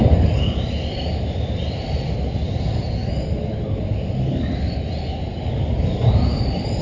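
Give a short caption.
Electric RC race cars lapping an indoor carpet track: motors whining up and down in pitch again and again as the cars accelerate and brake, over a steady reverberant hall rumble.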